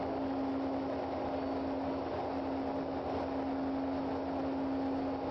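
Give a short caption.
Loud, steady drone of drill-floor machinery on an offshore drilling rig, with a strong hum held at one pitch.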